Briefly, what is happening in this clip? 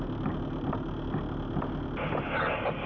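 Vehicle engine idling steadily.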